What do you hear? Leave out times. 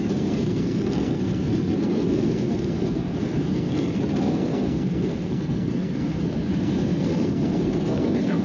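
Ocean surf and wind on the microphone make a loud, steady low rumble.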